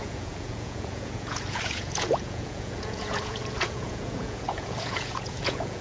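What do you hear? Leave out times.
Oars of an inflatable rowing boat dipping and pulling through the water.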